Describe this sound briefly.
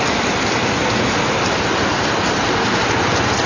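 Heavy rain pouring steadily, an even, unbroken hiss of a tropical downpour.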